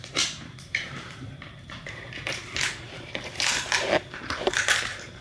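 A dog gnawing on a chew treat: irregular crunching and clicking bites, coming thicker and louder about halfway through.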